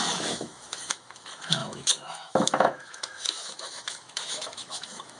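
Blue painter's masking tape being pulled off its roll and pressed onto a chalkboard's wooden frame: a peeling rasp at the start, then scattered crinkles, small clicks and rustles, one sharper crack a little under two and a half seconds in.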